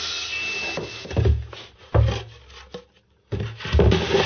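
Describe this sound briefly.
Table saw cutting through a plywood panel.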